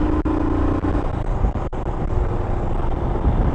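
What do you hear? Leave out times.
Motorcycle engine running at a steady cruise under a heavy low rumble.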